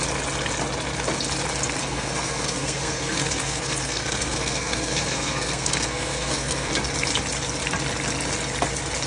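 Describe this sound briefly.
Pot of vegetable soup boiling on a gas stove: a steady bubbling hiss over a low hum, with a few faint ticks.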